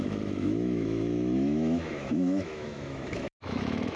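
Two-stroke dirt bike engine, a Beta X Trainer 300, revving up and down with the throttle as it is ridden over rough ground. The sound drops out for an instant about three and a half seconds in, then the engine carries on.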